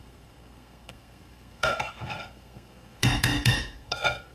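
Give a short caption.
A metal spoon scraping and clinking against a mixing bowl and a ceramic slow-cooker crock as thick cake batter is spooned out, in three runs of quick scrapes and taps with short pauses between.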